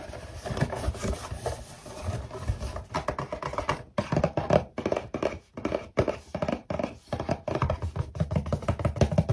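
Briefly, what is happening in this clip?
Fingertips and nails tapping and scratching quickly on a hard white panel.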